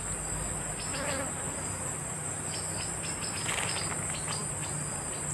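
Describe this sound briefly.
Forest insect chorus: a steady, high-pitched shrill that runs on unbroken.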